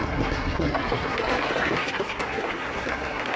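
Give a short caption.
River water lapping and trickling against the hull of an inflatable boat.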